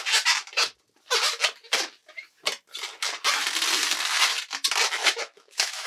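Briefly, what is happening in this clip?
Long latex modelling balloon being twisted and bent into a balloon dog: the rubber squeaks and rubs in irregular stretches with short pauses between twists.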